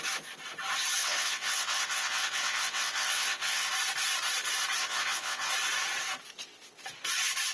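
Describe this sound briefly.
Sandpaper rubbing over the wooden deck of a longboard.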